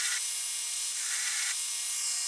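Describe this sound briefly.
Belt grinder sanding a wooden axe handle on its belt.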